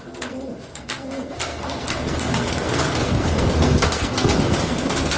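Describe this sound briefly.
A flock of domestic pigeons cooing, with the low calls swelling and fading, over a steady patter of quick clicks from beaks pecking seed in a plastic tray.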